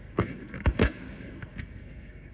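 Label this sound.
fireworks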